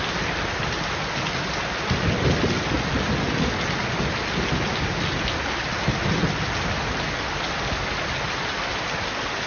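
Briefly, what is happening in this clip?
Steady rain falling on shrub leaves and a wet paved yard, a dense even hiss.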